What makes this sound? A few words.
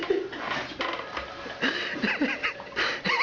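laughter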